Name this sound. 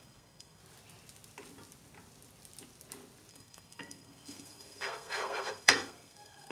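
spatula stirring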